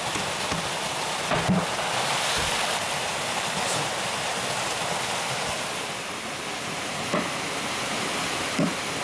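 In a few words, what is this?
axe chopping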